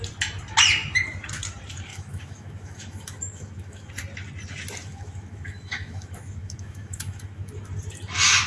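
Indian ringneck parrots squawking in an aviary: two short, loud, harsh squawks, about half a second in and near the end, with scattered faint chirps and clicks between them.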